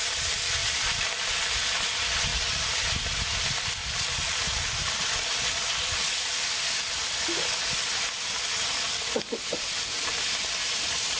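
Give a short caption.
Fish frying in hot oil in a pan, a loud steady sizzle.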